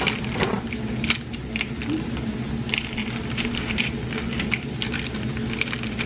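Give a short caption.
Food packaging handled over plastic mixing bowls: paper and plastic rustling and crinkling in quick, irregular light clicks as a packet's contents are poured into a bowl. A steady low hum runs underneath.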